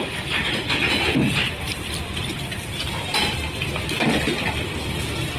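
A large plastic water jug being lifted and handled at a radiator, giving four short knocks and clunks spread over a few seconds, over a faint steady low hum.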